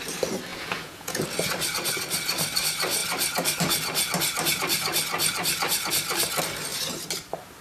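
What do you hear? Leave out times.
Metal balloon whisk beating thick cornmeal porridge in a stainless steel pot: rapid, rhythmic scraping and clinking of the wires against the pot.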